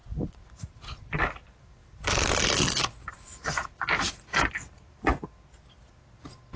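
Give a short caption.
A tarot deck being shuffled and handled by hand.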